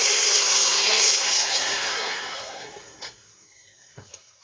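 An electric power tool's motor runs at full speed, is switched off about a second in and spins down with a falling whine, coasting to a stop within about two seconds. A few light knocks follow near the end.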